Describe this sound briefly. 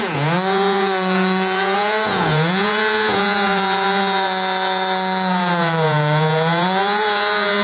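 Zomax ZM-6010 59 cc two-stroke chainsaw cutting through a palm trunk at full throttle, its pitch dipping and recovering again and again as the chain loads up in the cut.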